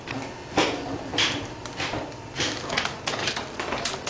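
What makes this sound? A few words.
footsteps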